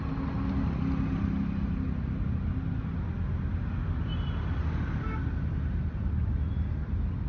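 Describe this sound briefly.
City road traffic.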